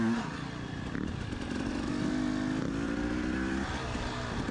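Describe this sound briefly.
Dirt bike engine ridden off-road, revving up and easing off again and again as the rider works the throttle through the gears.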